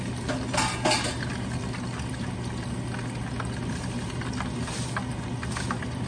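Battered shrimp deep-frying in a wok of hot oil: a steady bubbling sizzle, with a few sharp clicks about half a second in. The frying stops shortly before the end.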